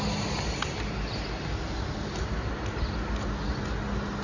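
A steady low hum at one pitch over an outdoor rumble, with a faint click about half a second in.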